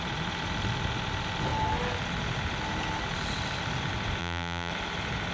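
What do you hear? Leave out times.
John Deere 2038R compact tractor's three-cylinder diesel engine running steadily while its backhoe works.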